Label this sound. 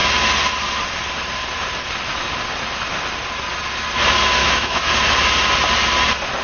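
band saw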